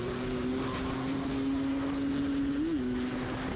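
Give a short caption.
Dirt bike engine racing hard, heard from on board: the engine note climbs under throttle and drops sharply at each upshift, several times over, with wavering, falling revs in between as it slows for corners.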